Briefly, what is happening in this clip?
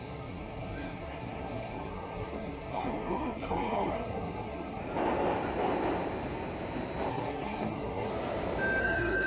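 Interior running noise of an Alstom Metropolis C830 metro train on Singapore's Circle Line, wheels rumbling on the track as it runs through the tunnel.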